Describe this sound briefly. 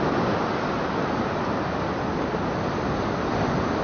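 Rough sea surf breaking and washing continuously on the beach and sea wall, with some wind on the microphone.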